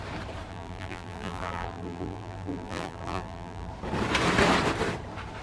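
Soft rustling of foam packing wrap and cardboard egg cartons being unwrapped and handled, with a louder rustle of about a second some three and a half seconds in.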